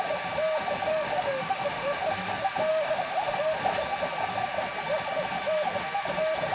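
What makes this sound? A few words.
stepper motor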